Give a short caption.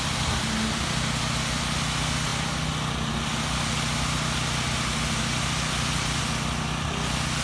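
Small petrol engines of concrete poker vibrators running steadily at working speed.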